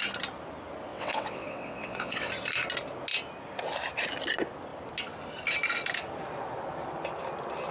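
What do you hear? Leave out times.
Hand ratchet wrench clicking in quick runs of strokes with short pauses between them, as a fastener is worked.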